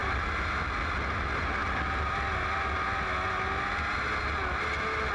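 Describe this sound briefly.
Winged sprint car's racing engine at race pace, heard from an onboard camera in the cockpit.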